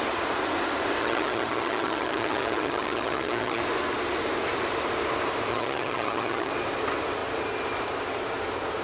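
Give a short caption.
600 hp Challenger MT875E track tractor running steadily under load as it pulls a WISHEK disc through tall, thick weeds.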